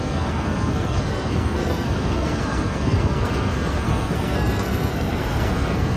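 City street ambience: a steady low rumble of traffic, with faint indistinct voices mixed in.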